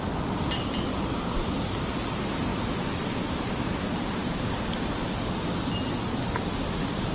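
Steady rushing noise with no change in level, with a couple of light clinks about half a second in.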